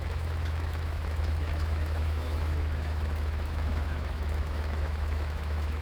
binaural recording, rain, construction, people